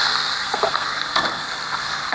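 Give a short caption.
Chicken pieces in sauce sizzling in a frying pan while being stirred with a wooden spatula, with a few light taps and scrapes of the spatula against the pan.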